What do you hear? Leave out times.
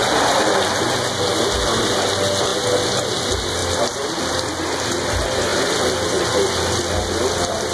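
Torrential wind-driven rain pouring down on pavement and a parked pickup in a steady, loud hiss, with occasional low thumps.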